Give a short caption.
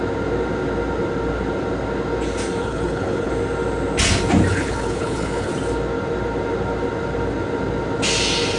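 M7 railcar's steady hum with a few steady tones.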